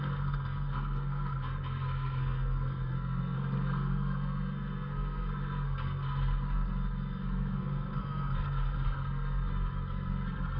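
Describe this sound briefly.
Off-road vehicle engine running steadily at speed on a dirt trail, heard from inside the open cab with road and wind noise, and a constant low drone that rises and falls only slightly.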